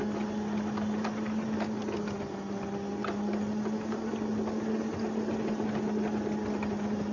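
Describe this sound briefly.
Ride-on 7½-inch gauge locomotive running along the track pulling a loaded flatcar.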